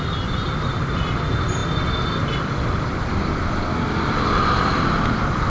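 Dense motorcycle traffic: the rider's own motorbike and the scooters around it moving off from a traffic-light stop, a steady low engine and road rumble.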